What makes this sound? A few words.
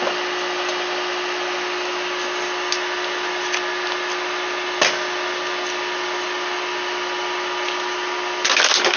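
spoon and bowl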